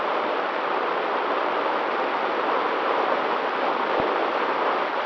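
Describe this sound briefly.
Steady rush of airflow and propeller noise from an FPV drone in flight, picked up by its onboard camera microphone, with a faint steady motor tone underneath.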